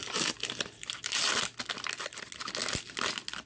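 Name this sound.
foil wrapper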